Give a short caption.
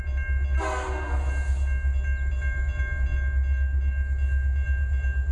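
Diesel locomotive horn on an approaching BNSF SD70MAC freight, sounding five blasts as it nears a grade crossing: long, long, long, short.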